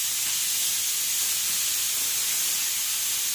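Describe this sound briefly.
Steady crackling hiss of a stick-welding arc together with an angle grinder grinding steel, both running without a break, on a loader bucket's teeth.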